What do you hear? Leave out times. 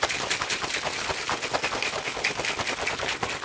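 Plastic shaker cup of water and G Fuel powder being shaken hard.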